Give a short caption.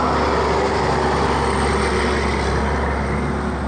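Mack CH semi tractor's diesel engine pulling a trailer loaded with a Caterpillar 320D L excavator.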